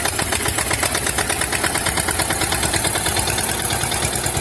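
Tractor engine running with a steady, rapid chugging of about nine beats a second.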